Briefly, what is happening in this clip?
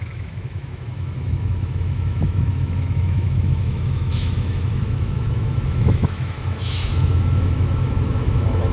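SRT QSY-class diesel-electric locomotive approaching at the head of a passenger train, its low engine drone steadily growing louder as it nears.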